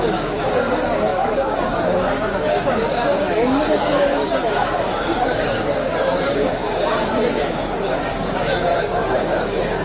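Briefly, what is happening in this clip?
Crowd chatter: many voices talking over each other at once, steady throughout, with no single voice standing out.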